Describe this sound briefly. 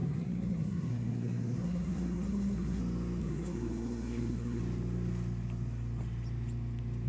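1998 Chevy Prizm's 1.8-litre four-cylinder engine idling steadily.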